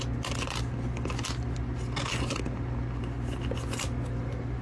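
Trading cards and a clear plastic card sleeve handled by hand: about half a dozen short, scattered crinkles and clicks.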